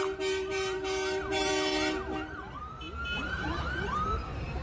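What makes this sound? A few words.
siren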